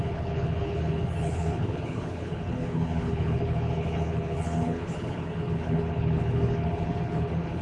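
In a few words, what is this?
excavator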